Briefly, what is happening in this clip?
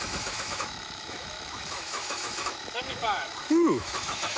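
An old Mitsubishi SUV's engine cranking over and over on its starter without catching while it is fed diesel through the intake.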